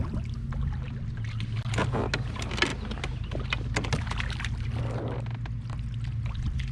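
A hooked fish splashing at the surface beside a boat as it is played toward the net, heard as many short splashes and clicks. Under it runs a steady low hum that cuts off suddenly at the end.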